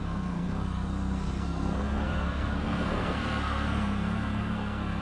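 Motorcycle engine running steadily as the bike rides along, heard from on the bike, with a steady low rumble.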